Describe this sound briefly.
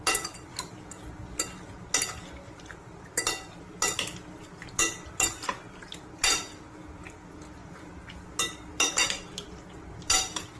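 Metal spoon and fork clinking against a ceramic bowl while mixing chopped raw fish.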